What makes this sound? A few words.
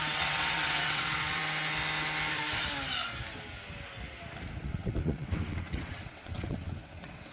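power saw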